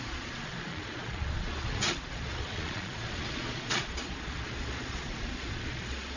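Two sharp knocks about two seconds apart, the second followed closely by a lighter tap, from painting materials being handled on a tabletop, over a steady hiss of room noise.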